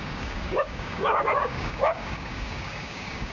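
Steady heavy rain, with a dog giving a few short barks and yips between about a half and one and a half seconds in.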